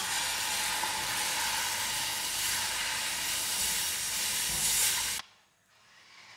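Butter-and-flour roux sizzling and hissing in a stainless steel saucepan as milk is poured in for a béchamel. The hiss cuts off suddenly about five seconds in, leaving only faint sound.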